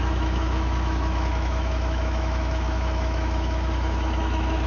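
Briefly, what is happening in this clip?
Massey Ferguson 240 tractor's three-cylinder diesel running steadily under load, turning a tubewell pump through its PTO shaft, with a steady whine over the engine and water gushing from the pump's delivery pipe.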